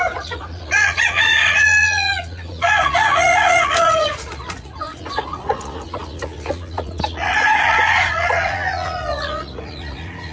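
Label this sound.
rooster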